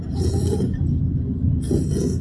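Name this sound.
slurping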